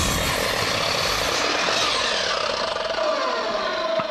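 Sliding compound miter saw running and cutting through a rough-sawn 2x6. Its whine falls in pitch over the last couple of seconds, and the noise drops away near the end.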